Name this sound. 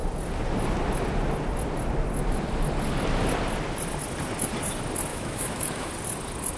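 insect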